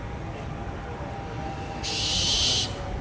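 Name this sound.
barn owl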